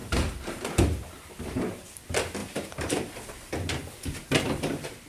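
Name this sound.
knocking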